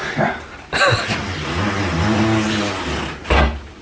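A man shifting himself from a wheelchair toward a toilet, unable to stand on his blistered feet: a long low strained sound of effort, then a single hard knock about three and a half seconds in.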